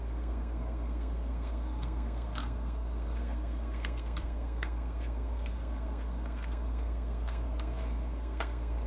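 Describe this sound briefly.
Light clicks and taps of cardboard packaging boxes being handled, scattered irregularly over a steady low hum.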